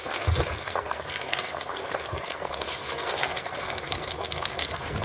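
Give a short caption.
Vegetable stew bubbling and sizzling in a cast-iron potjie pot over a wood fire, a steady fine crackle, with a couple of soft low bumps.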